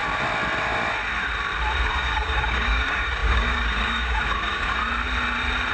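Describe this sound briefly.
Engine of a wingless open-wheel dirt-track race car, recorded by its onboard camera, running hard through the laps. Its pitch rises and falls several times as it is lifted and accelerated through the turns. Heavy wind rushes over the microphone throughout.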